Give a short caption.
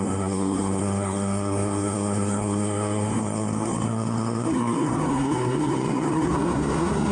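Yamaha motorcycle on the move, heard from the rider's seat.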